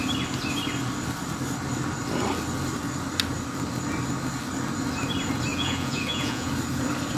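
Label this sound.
bird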